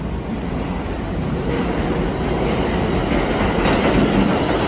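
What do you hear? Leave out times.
R160 subway train in the station, with a steady rumble and high wheel squeal.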